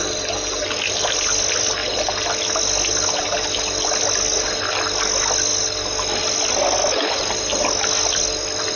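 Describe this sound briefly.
Waterhole ambience picked up by a webcam microphone.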